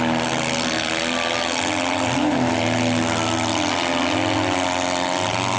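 Several small demolition derby cars' engines running at high revs together, their pitches rising and falling against one another as they rev.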